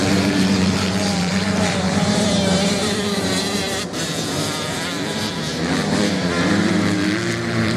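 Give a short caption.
Several off-road racing motorcycles running flat out on a sand track. Their engine notes overlap and rise and fall in pitch as the bikes accelerate, back off and pass.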